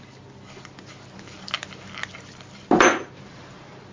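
Steel steering-box parts knocking together: a few faint light clicks, then one sharp metallic clank with a brief ringing about three seconds in.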